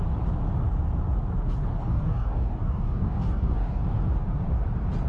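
Steady low rumble of road and wind noise inside a moving car's cabin, with a few faint clicks.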